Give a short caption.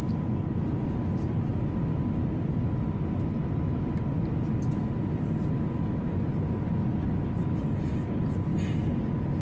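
Jet airliner's turbofan engine heard from inside the cabin: a steady, loud rush of noise with a thin, steady whine above it.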